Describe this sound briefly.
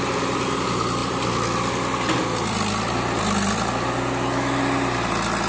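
Diesel engines of a Mahindra B 275 DI three-cylinder tractor and a JCB 3DX backhoe loader idling steadily.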